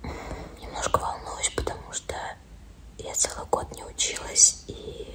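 Only speech: a woman whispering quietly close to the microphone, in broken phrases.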